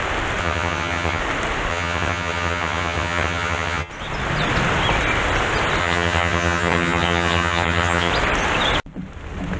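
Steady hiss of woodland ambience through a trail camera's microphone, with a few faint ticks. It cuts out for an instant about four and nine seconds in.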